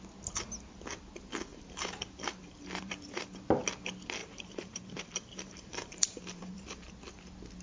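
Close-miked chewing of a fresh cucumber slice: crisp crunches and wet mouth clicks, thick at first and thinning out, over a faint steady hum.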